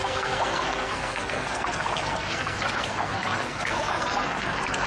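Rushing, splashing water: a steady wash of water noise with many small splashes through it.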